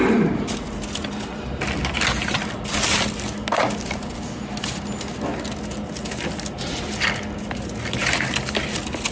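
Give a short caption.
A bundle of enamelled copper magnet wire being handled.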